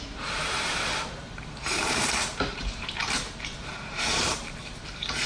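Slurping soupy hot and sour noodles (suanlafen): several wet sucking pulls, the first about a second long, with a sharp wet smack near the end.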